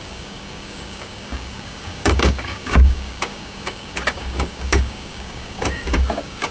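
An angle-grinder armature handled and set down on a workbench: a few knocks and clicks, the loudest about two and a half seconds in. Then lighter clicks near the end as an analog multimeter's rotary range switch is turned.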